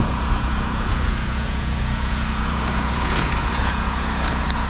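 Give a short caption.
Steady low motor hum, like an idling engine, running throughout.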